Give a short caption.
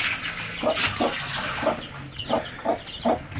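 Hen clucking softly while her small chicks peep in short, high, repeated calls, among many light taps and knocks.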